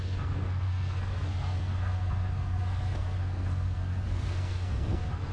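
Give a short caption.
Sightseeing cruise boat's engine running with a steady low drone, with wind buffeting the microphone and water washing past the hull.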